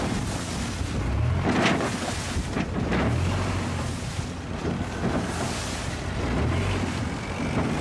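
Motorboat under way: the engine runs steadily with water rushing along the hull, and wind buffets the microphone in an uneven low rumble, with louder rushes of spray about one and a half and two and a half seconds in.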